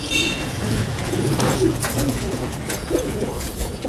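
French meat-breed pigeons cooing in low, repeated coos.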